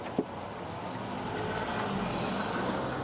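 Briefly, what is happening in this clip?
A car driving slowly past close by with its brakes on.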